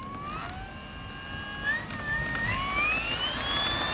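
Electric motor and propeller of a foam radio-controlled P-51 Mustang model spooling up for takeoff: a whine that climbs in pitch in steps as the throttle is opened, growing louder toward the end.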